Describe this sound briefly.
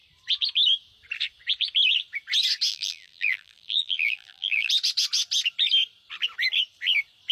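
Red-whiskered bulbuls giving the harsh 'ché' chatter, a fast stream of short, sharp chirps in bursts with brief pauses. A few short rattling noises come in among the calls.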